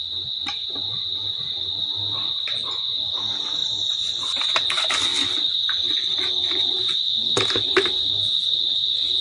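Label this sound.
insect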